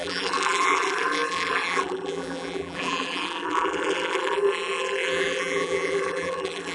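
Calves bawling: a call of about two seconds, then a longer, steadily held call lasting about five seconds.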